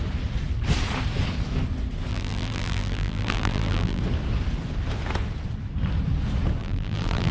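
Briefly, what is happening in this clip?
Wind buffeting the microphone: a steady low rumble with swelling gusts of hiss and a few sharp clicks.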